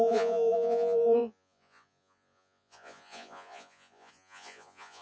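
A hand washing a plastic toy bus in a basin of muddy, foamy water: irregular splashing and sloshing that starts about three seconds in.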